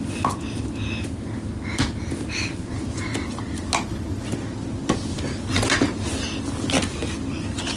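Scattered light clicks and taps of small objects being handled, about seven over several seconds with a quick cluster a little past the middle, over a low steady hum.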